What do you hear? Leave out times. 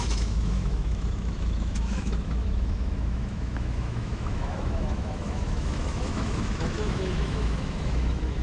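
Street traffic ambience: cars running and passing on a cobbled road over a steady low rumble, with passers-by talking at times.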